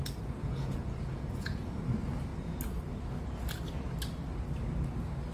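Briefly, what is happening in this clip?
Close-up chewing of a mouthful of oven-grilled tuna jaw, with wet smacks and about half a dozen sharp clicks over a steady low hum.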